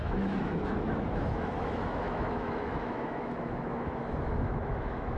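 Heavy diesel engine running steadily at a constant speed.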